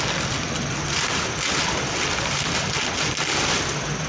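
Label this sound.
palm leaves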